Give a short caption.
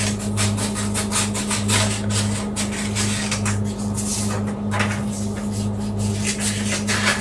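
Scissors cutting through sheets of paper: many short crisp snips with paper rustling, over a steady low hum.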